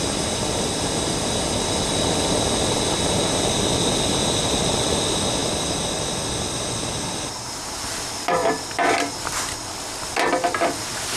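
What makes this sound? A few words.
camping stove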